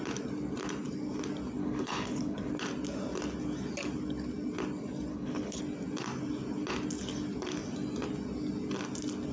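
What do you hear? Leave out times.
Close-miked mouth sounds: irregular wet clicks and smacks of lips and tongue, over a steady low hum.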